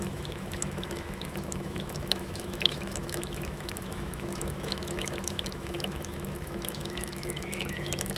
Wojska Polskiego / Mickiewicza - Storm is over, water lasts.
Worm, sunny day. Short, strong storm. House on the corner. Downpour residue dripping from the roof into the gutters.
Zoom h4n fighting his next battle with moisture.